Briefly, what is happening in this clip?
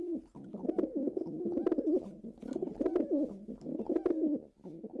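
Domestic pigeons (rock doves) cooing: low, warbling coos that run on and overlap without a break.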